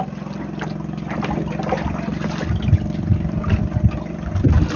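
Small fishing boat's engine running steadily at idle, with water splashing against the hull and a few sharp knocks, the loudest about four seconds in.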